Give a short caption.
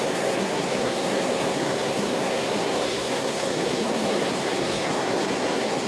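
Small two-strand waterfall running at low flow, water pouring and splashing over rock ledges: a steady rushing.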